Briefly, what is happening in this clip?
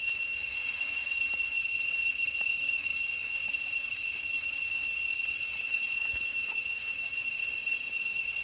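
Steady high-pitched insect drone, one unbroken tone with higher overtones, over a few faint taps and clicks.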